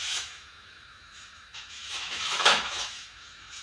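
Paperback book pages rustling as they are turned by hand: a brief rustle just after the start and a louder one a little before three seconds in.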